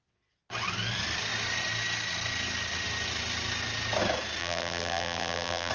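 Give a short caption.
Corded electric jigsaw cutting through plywood.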